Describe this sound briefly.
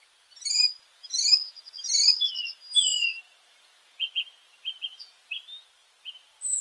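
Birds chirping and calling: short high chirps and quick downward whistles, with several fast trills, in irregular bursts with short pauses between.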